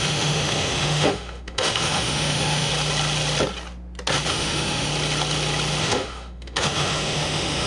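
Food processor motor pulsed on and off in four runs of one to two seconds with short pauses, chopping a buttery cookie-crumb mixture until clumps form.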